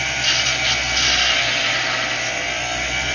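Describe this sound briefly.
Jeweler's lathe running steadily.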